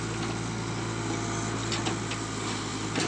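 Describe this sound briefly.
Tata Hitachi EX70 excavator's diesel engine running steadily under working load, rising and easing as the boom and arm move. Several sharp knocks and scrapes through it as the bucket works the stony soil.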